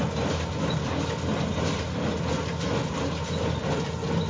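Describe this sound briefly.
Shaktiman square baler running while picking up and baling straw: a continuous rapid mechanical clatter over a steady machine drone.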